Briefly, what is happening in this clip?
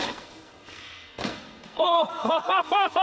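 Mountain bike tyres rushing over a dirt trail.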